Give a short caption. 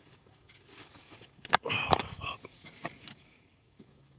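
Scattered sharp plastic clicks, scrapes and rustles of fingers and a small pick prying at a stuck ignition coil and its connector on an engine's valve cover.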